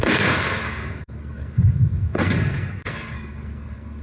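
Two baseball pitches smacking into a catcher's leather mitt about two seconds apart, each a sharp pop that echoes in a large indoor hall. A low thump comes about half a second before each pop.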